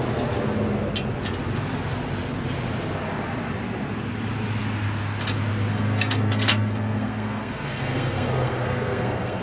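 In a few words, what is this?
mechanical hum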